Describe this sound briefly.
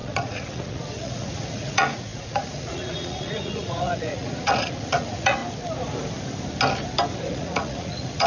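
Chicken pieces sizzling in oil on a large flat tawa griddle, with irregular sharp clacks of a metal spatula and tongs striking and scraping the griddle.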